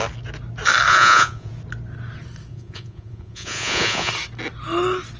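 Small rubber water balloon being blown up by mouth: several hard puffs of breath pushed into it, the loudest about half a second in, with a brief squeaky tone near the end.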